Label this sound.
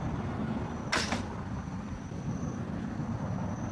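crossbow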